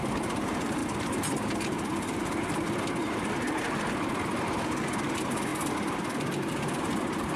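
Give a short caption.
Miniature steam locomotive running steadily with its train, its exhaust beat and the wheels on the rails making a loud, continuous rapid clatter.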